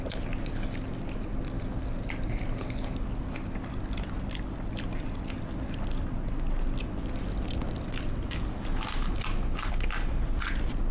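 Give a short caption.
Close-up eating sounds: crunching and chewing of puffed rice and fried snacks such as samosas and pakoras, with crackling as hands mix and scoop the dry puffed rice.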